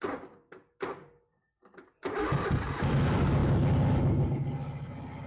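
Modified racing lawn mower's 18-horse engine with a stepped tuned exhaust, being started for the first time in a couple of years: it sputters briefly a few times, then fires up about two and a half seconds in and runs loud and steady, settling somewhat quieter about two seconds later.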